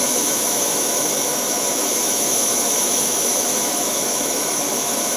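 MSR WhisperLite Universal backpacking stove burning in liquid-feed mode with the heat turned up, a steady rushing hiss from the burner under a covered pot of water.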